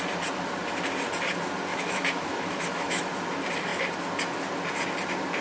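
Handwriting: a run of short, faint scratching strokes as something is written out on a writing surface.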